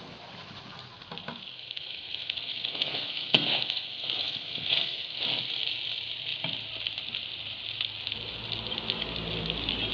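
Egg omelette sizzling in hot oil in a frying pan, nearly cooked. A metal spatula scrapes and taps against the pan now and then, sharpest about three seconds in.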